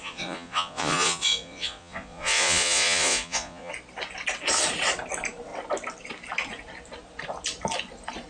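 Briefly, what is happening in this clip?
Close-up eating sounds: thick ramen noodles in spicy broth slurped in several long wet draws, with chewing and small clicks between them.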